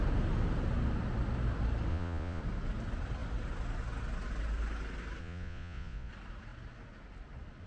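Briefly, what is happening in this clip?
Road traffic.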